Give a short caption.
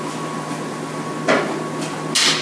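Wall oven door being opened and a metal loaf pan put inside: a few separate clunks and knocks of the door and pan.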